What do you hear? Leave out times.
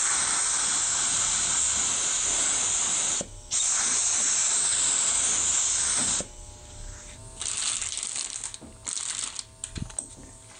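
Compressed-air paint spray gun spraying base coat: a loud, even hiss coming in about a dozen long bursts as the trigger is pulled and released.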